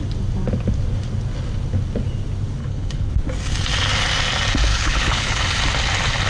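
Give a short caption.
Minced garlic frying in oil in a pan, with scattered small crackles and a spatula stirring.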